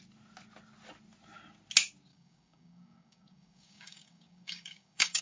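A zip tie being snipped off an air rifle, heard as a few sharp clicks, the loudest about one and a half seconds in and two more near the end, with light handling of the rifle's parts.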